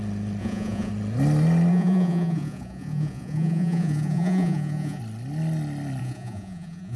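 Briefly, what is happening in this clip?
Lamborghini supercar engines idling with a loud, steady drone.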